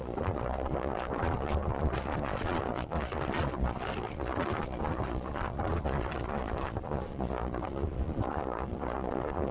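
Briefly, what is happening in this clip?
Strong, gusty storm wind buffeting the microphone, with heavy surf breaking on the shore underneath.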